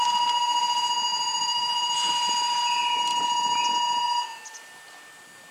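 Station platform departure buzzer sounding one loud, steady, high-pitched tone that cuts off suddenly about four seconds in: the signal that the train at the platform is about to leave.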